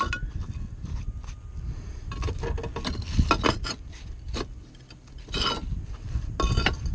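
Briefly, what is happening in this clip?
Repeated clinks, knocks and scrapes of broken roof tile pieces and hand tools being handled on a tile roof, over wind buffeting the microphone.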